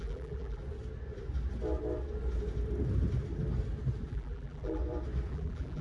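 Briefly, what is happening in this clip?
Steady rumble of a passenger train running, heard from inside a coach.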